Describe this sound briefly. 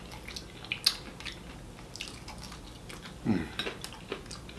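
A person chewing and biting fried chicken: scattered soft crunches and wet mouth clicks.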